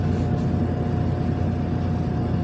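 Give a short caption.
Steady engine and road drone of a MAZ-105 articulated city bus under way, heard from inside.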